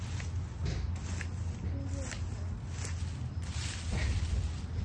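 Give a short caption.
Garden loppers snipping through dry, dead plant stalks again and again at an uneven pace, with the rustle of the dry foliage being pulled away. A steady low hum runs underneath.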